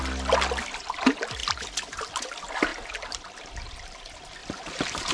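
English setter wading and drinking in a shallow pool, with irregular small splashes and lapping of water.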